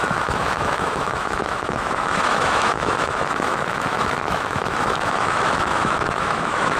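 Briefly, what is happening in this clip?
Heavy rain falling steadily on foliage, with many sharp drop taps.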